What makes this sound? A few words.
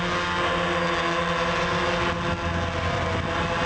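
quadcopter drone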